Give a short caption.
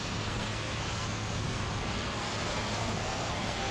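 John Deere 9660 STS combine running steadily while harvesting corn, a constant low engine hum under a wide rushing noise of the threshing machinery.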